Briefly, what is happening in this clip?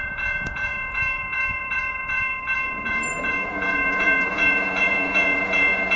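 Railroad grade-crossing bell ringing in rapid, even strokes as the crossing signals activate and the gate arm lowers.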